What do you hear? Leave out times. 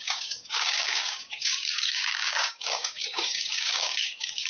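Crisp lettuce leaves being bitten and chewed fast, a loud crunching that comes in irregular bursts with short breaks.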